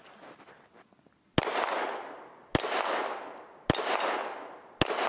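Four shots from a 9mm Glock pistol, a little over a second apart, each followed by a long echo dying away.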